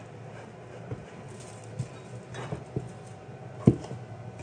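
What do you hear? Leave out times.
Fork scraping and knocking against a mixing bowl as it stirs flour and water together into roti dough, in irregular strokes.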